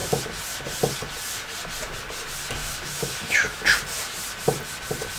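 Handheld whiteboard eraser rubbing across a whiteboard in many quick back-and-forth strokes, wiping off marker writing.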